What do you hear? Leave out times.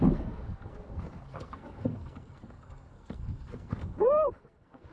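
Kayak paddle splashing and river water rushing as the kayak runs a shallow, rocky, fast-flowing stretch.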